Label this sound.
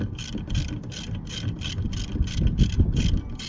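ratchet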